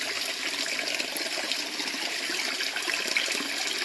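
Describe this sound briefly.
Steady trickle of running water, like a small stream.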